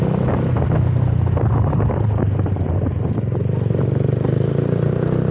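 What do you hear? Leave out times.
First-version Honda CBR150R's single-cylinder four-stroke engine running while riding through traffic, its pitch rising and falling as the bike speeds up and slows.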